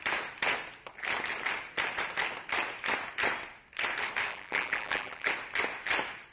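Applause of hand claps in a steady rhythm, about three claps a second, with two brief pauses, dying away near the end.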